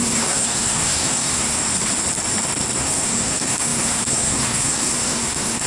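Wood campfire crackling, sparse sharp pops over a steady hiss. A brief louder sweeping sound comes near the end.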